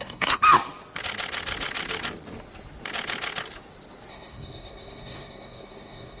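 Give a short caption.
Steady high-pitched chorus of insects such as crickets.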